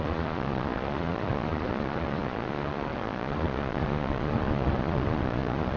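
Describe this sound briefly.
Surf breaking along a flat sandy beach, mixed with wind on the microphone: a steady, even wash of noise.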